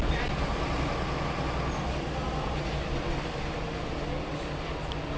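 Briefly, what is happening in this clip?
Cabin noise inside a Scania L94UB city bus underway: a steady low drone from its rear-mounted diesel engine mixed with road noise, with small rattles and clicks from the interior fittings.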